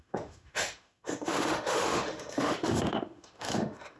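A few short knocks and scuffs, then a longer scraping rustle lasting about two seconds and a last knock near the end: things being handled close to the microphone.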